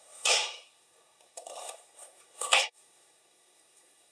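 Kitchen knife cutting through a raw carrot and striking a wooden cutting board: two sharp chops, about half a second in and again a little over two seconds later.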